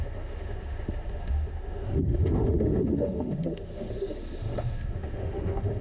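Scuba diver breathing underwater through a Scubapro regulator. About two seconds in, a burst of exhaled bubbles gurgles out of the exhaust. About three and a half seconds in comes the steady hiss of air being drawn through the second stage on the inhale.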